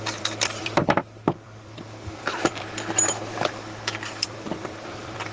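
Diversitech CO2 drain gun fired into a clogged air-handler condensate drain: a short, sharp blast a little over half a second in, the loudest sound, with scattered clicks and knocks of the gun being handled at the PVC drain fitting. A steady low hum runs underneath.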